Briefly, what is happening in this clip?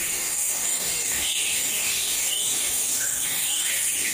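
Birds chirping over a steady high insect drone, with four sharp chops of a knife on a wooden board.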